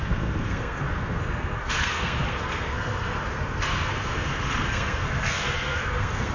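Ice hockey game noise on the rink: skates scraping and swishing on the ice over a steady low rumble, with the hissy scraping growing louder and fading back several times.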